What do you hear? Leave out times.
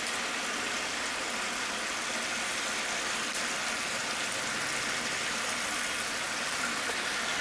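Steady rushing of a salt kiln firing at temperature.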